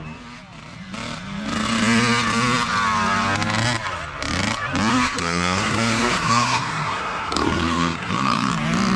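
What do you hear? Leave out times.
Small youth dirt bike engines revving as riders pass one after another, the pitch rising and falling with the throttle.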